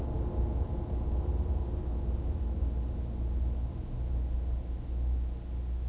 abyss ambience1
Unknown Sound I Made In My Bathroom First Sound I Record Is My Bedroom Roomtone I Use My Kid’s Laptop And I Recorded And Second Sound Is The Dark Ambience I Used My Objects In My Kitchen, Basement And My Attic I Use My Kid’s Laptop Again And I Record 37 Samples And 22 Generates I Really Too Busy To Edit All This Samples And Generates I Exported This Audio And I Uploaded In My Mom’s Cellphone And I’m Done Exporting Too Much Samples
Abyss, Ambience, Ambient, Atmosphere, Bathroom, Bedroom, Dark, Darkness, Drone, Effect, Effects, Home, Horror, Room, Roomtone, Scary, Sound, Tone